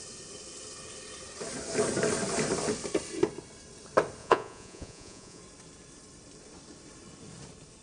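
Tomato sauce sizzling in a lidded pan over a high gas flame as it reduces. The sizzle flares up louder for about two seconds, then two sharp clicks come close together, and a steady, lower sizzle and hiss follows.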